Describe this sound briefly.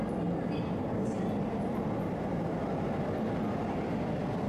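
Keikyu electric train running into the station platform and slowing to a stop, with a steady loud rumble of wheels and motors.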